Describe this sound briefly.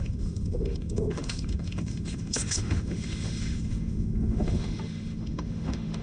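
Water sloshing around a fishing kayak on the open sea, over a steady low rumble of wind, with a few sharp knocks and clicks from gear being handled.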